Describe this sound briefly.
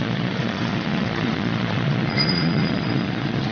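Busy street ambience of many overlapping voices chattering.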